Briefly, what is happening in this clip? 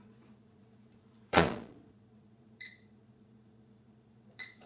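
Over-the-range microwave being loaded and started: the door clicks and knocks.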